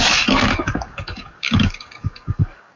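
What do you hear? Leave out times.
Irregular tapping and clicking of a computer keyboard and mouse.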